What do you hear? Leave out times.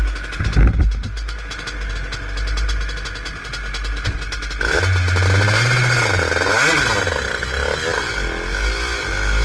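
Honda CR125 two-stroke shifter kart engine, heard onboard.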